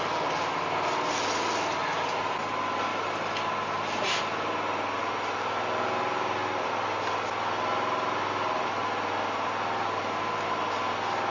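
Steady mechanical hum of a running motor, made of several held tones at an even level, with a brief noise about three and a half seconds in.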